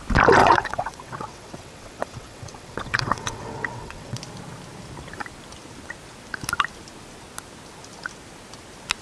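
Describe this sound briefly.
Sound heard underwater by a submerged camera: scattered sharp clicks and taps.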